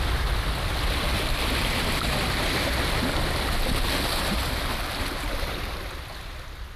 On the coast, The sound of the waves